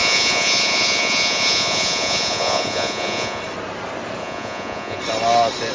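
Brake lathe facing a brake disc: the cutting tool on the spinning cast-iron disc gives a steady, high metallic squeal made of several held tones. The highest part of the squeal drops out for about a second and a half around three and a half seconds in, then returns.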